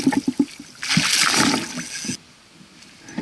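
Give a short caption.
Hooked northern pike thrashing at the surface beside a kayak.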